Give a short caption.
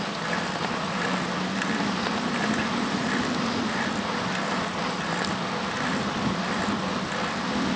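Steady rolling noise of a bicycle riding on pavement, with wind on the microphone and a low wavering hum.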